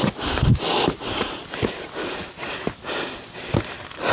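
Shoes stepping and scuffing on loose gravel and rock on a steep climb, a step about every second, with the climber's heavy breathing between steps and a longer, louder breath near the end. The climber is out of breath from the ascent.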